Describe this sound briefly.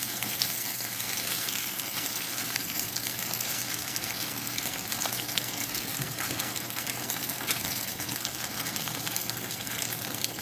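Cubes of homemade steamed rice cake frying in oil in a cast iron skillet, a steady sizzle thick with fine crackles.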